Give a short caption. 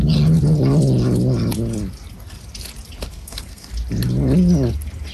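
A cat growling low, in two drawn-out growls.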